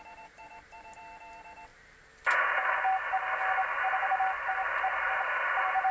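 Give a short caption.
Morse code (CW) on a 40-metre (7 MHz) amateur transceiver.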